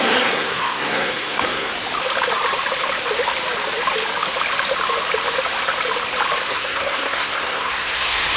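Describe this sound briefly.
Shallow forest stream trickling over rocks, a steady rush of water with a few brief knocks.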